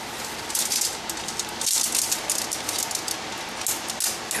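Scattered crinkly rustles and crackles as self-fusing silicone tape is stretched and wrapped tight around a cable, several sharper crackles standing out near the middle and toward the end.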